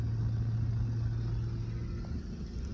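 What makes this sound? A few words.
pickup truck engine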